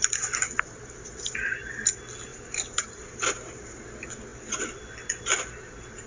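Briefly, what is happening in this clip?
A person biting and chewing mint chip cream Oreo cookies, with irregular crisp crunches.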